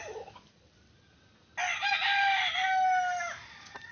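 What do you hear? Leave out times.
Roosters crowing.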